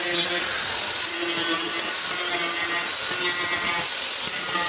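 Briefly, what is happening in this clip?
Angle grinder grinding on a car's welded steel body panel: a steady high whine over a continuous abrasive rasp.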